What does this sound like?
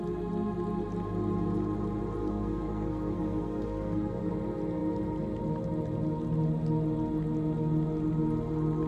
Soundscapes > Other
Meditative Ethno Spa (After Hours Loopable Edit)
Same sound, no effects processing. Just downsampled and made loopable, enjoy!
Calming, Loopable, Nature, Rain, Relaxing, Soothing, Vocal, Water